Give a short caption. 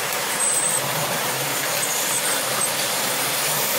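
OO gauge model train running along the track: a steady whirr from the locomotive's small electric motor and its wheels on the rails.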